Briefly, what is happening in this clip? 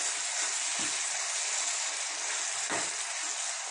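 Ridge-gourd pieces sizzling in a frying pan while a perforated spoon stirs them.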